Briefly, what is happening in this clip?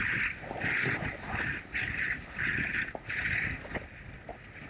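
Völkl skis carving turns on packed snow, a scraping hiss from the edges with each turn.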